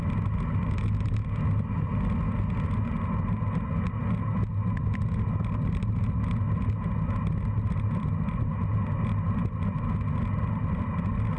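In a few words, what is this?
wind noise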